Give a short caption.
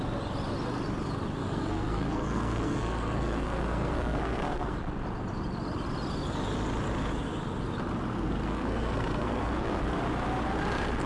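Go-kart engines running loud and steady.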